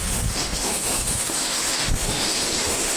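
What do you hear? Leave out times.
Skis sliding and hissing over groomed snow at speed, with wind rushing over the microphone.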